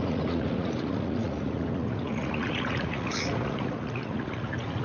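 Seawater lapping and trickling against the boulders of a rock jetty, a steady wash of small waves.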